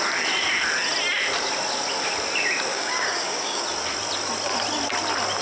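Steady high-pitched insect chorus with scattered short bird chirps, and one sharp click about five seconds in.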